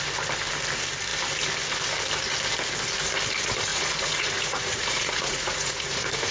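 Small flour-dredged tugun fish frying in hot oil in a frying pan: a steady sizzle with many small pops as the oil spatters.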